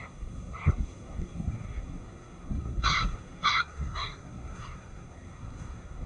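Crows cawing: a few short caws, then a louder run of three about two and a half seconds in, with faint small-bird chirps after. A gusty low rumble of wind on the microphone runs underneath.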